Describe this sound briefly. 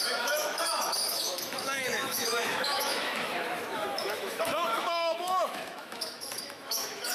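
Basketball bouncing on a gym's hardwood floor among many voices echoing in the hall.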